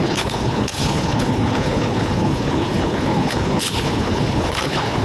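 Metal hand scraper scraping and clicking against a steel car bonnet as it pries off flaking, peeling paint, giving several sharp clicks at irregular intervals. Under it runs a loud, steady noise.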